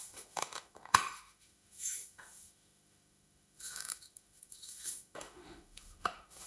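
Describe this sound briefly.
Irregular bursts of crackling and rustling, with a few sharp plastic clicks, from hands handling small plastic toy containers and tipping their contents into a glass tray of slime.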